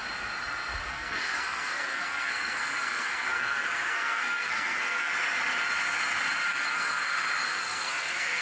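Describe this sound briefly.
Model trains running on layout track: a steady rolling rumble of small wheels on rails.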